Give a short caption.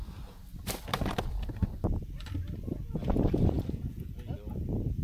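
A few sharp knocks and clatters of gear on a fishing boat.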